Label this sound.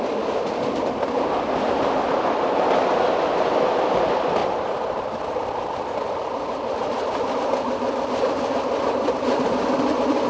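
train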